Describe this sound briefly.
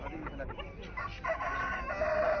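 Caged chickens at close range.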